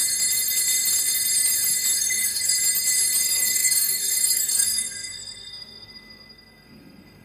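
Altar bells ringing at the elevation of the host after the consecration: a cluster of small bells shaken rapidly for about five seconds, then left to ring out and fade away.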